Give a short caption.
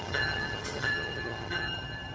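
A train rolling past.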